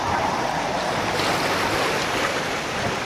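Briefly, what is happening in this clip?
Steady rushing of water, as in a canal lock filling or emptying.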